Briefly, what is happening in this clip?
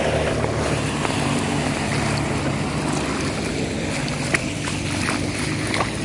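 A motor engine running steadily while floodwater rushes and splashes.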